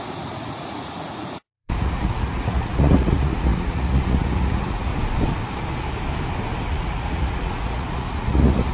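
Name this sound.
weir water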